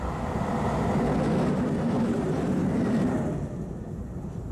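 Two coupled DSB class EG electric locomotives running light past at close range: wheels rumbling on the rails, loudest in the middle, then dying away about three and a half seconds in. A steady rumble of motorway traffic remains underneath.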